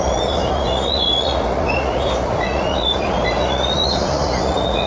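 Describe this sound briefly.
Rapid, high chittering bird calls that repeat and overlap throughout, over a steady rushing background noise and a low electrical hum.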